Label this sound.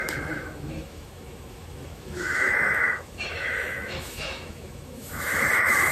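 breathing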